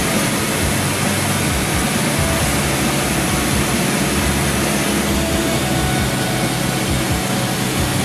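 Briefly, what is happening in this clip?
Cessna 172 Skyhawk's piston engine and propeller running steadily in flight, heard inside the cabin as a loud, even drone: a steady low hum with a hiss of air over it.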